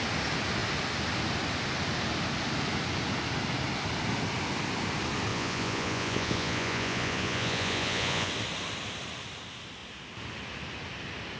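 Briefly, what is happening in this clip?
Muddy floodwater rushing and churning below a barrage's open gates.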